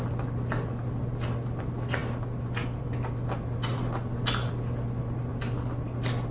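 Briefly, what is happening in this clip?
Close-miked biting and chewing of boiled corn on the cob.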